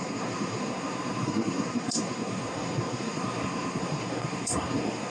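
Two computer mouse clicks, about two and a half seconds apart, over the near silence of a quiet room.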